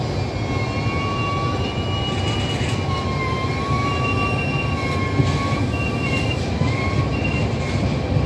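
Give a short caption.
Passenger train coaches rolling past on the rails with a steady rumble of wheels on track.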